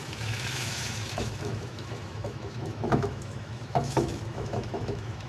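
Beaten egg poured into hot oil in a nonstick frying pan, sizzling, loudest in the first second or so. A few light knocks about three seconds in and twice around four seconds.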